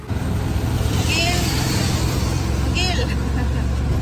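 Auto-rickshaw engine running steadily with a loud low rumble, heard from inside the moving cabin; it comes in suddenly just after the start.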